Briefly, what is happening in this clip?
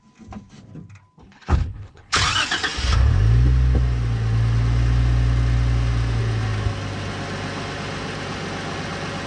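A few sharp clicks and knocks.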